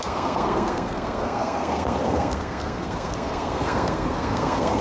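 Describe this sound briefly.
Steady wind and road noise from riding a fixed-gear bicycle on city streets, with scattered faint ticks.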